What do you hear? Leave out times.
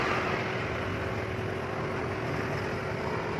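Angle grinder fitted with a rubber sanding pad, sanding a knife handle.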